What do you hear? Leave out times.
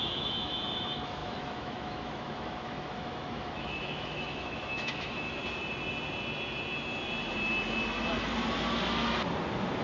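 Busy city street traffic, with double-decker buses and cars driving past and engines running.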